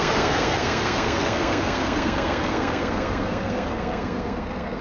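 Rocket Lab Electron's first stage, nine Rutherford engines at full thrust just after liftoff: a dense rushing rumble with no break in it. It slowly fades and loses its hiss as the rocket climbs away from the pad.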